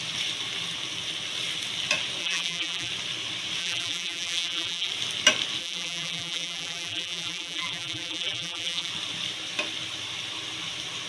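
Shredded cabbage sizzling steadily in hot oil in a pan as it is stirred with a metal spatula. Three sharp clicks of the spatula against the pan, the loudest about five seconds in.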